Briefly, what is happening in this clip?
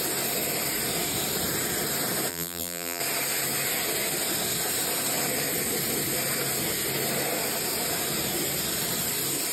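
Pressure washer running, its jet spraying water onto a car's alloy wheel.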